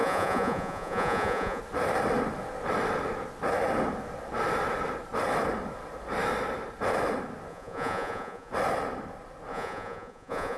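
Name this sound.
breathing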